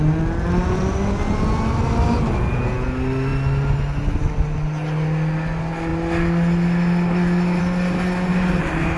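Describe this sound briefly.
Lotus Elan 26R's 2-litre aluminium-block four-cylinder engine pulling the car along, its note climbing and falling as it accelerates and eases off, with a few brief breaks in the note.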